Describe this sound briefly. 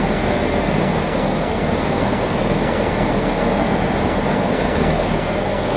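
Tractor-driven Diamond wheat thresher running under load as wheat sheaves are fed in. A loud, steady machine noise: the threshing drum and the tractor engine driving it, with an even low pulsing.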